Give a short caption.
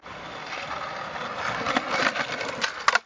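Freestyle scooter wheels rolling on concrete, with many sharp clacks and knocks as the deck and wheels hit, grind and land on ledges and ramps.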